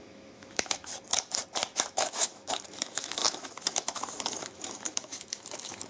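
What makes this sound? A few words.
plastic pouch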